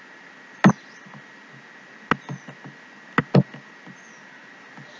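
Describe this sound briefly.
Computer mouse clicking as files are selected: four sharp clicks, the last two in quick succession, over a faint steady high tone.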